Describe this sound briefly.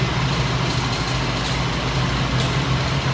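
Electric motors and flywheels of a bench-top magnet-motor rig running with a steady mechanical hum.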